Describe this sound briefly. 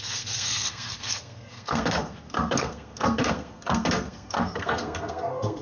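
A fading hiss from brake cleaner just sprayed on the brake parts.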